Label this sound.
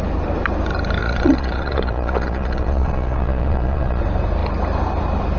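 wind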